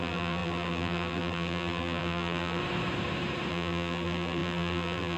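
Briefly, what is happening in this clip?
Sawmill band saw running steadily and cutting through a large log of soft wood: an even, continuous machine noise with a constant hum.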